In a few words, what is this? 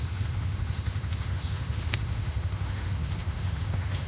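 animal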